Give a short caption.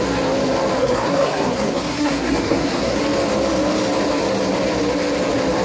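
A pack of World of Outlaws 410 sprint cars racing on a dirt oval, their methanol-burning V8 engines running together in a loud, steady drone that wavers in pitch as the cars go through the turn.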